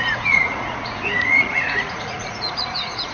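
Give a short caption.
HST power car's MTU 16V4000 diesel engine running as the train pulls away, a steady drone that slowly fades.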